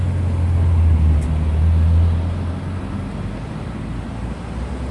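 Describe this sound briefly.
Road traffic running steadily.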